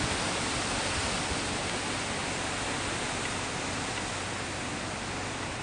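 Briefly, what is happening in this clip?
Wind on the microphone: a steady hiss.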